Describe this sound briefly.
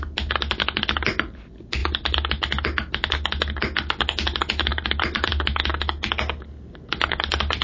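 Continuous fast typing on a mechanical keyboard fitted with SW X Gateron Deepping 4.0mm switches: a rapid patter of keystroke clacks, broken by a few brief pauses.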